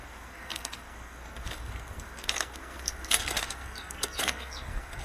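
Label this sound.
footsteps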